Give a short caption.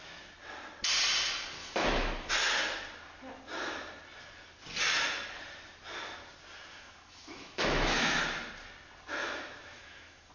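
Heavy, sharp breathing of a lifter working through repeated barbell reps.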